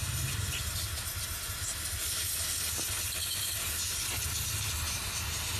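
Aerosol carburettor cleaner spraying in one long continuous hiss into a scooter's fuel-injection throttle body, flushing out carbon deposits; the hiss grows stronger about two seconds in.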